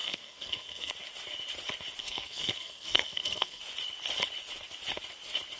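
Footsteps in snow, irregular crunching steps about one or two a second, over a steady faint hiss.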